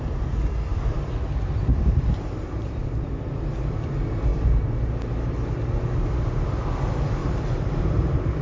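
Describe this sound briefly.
Car driving at road speed: a steady low rumble of engine, tyre and wind noise.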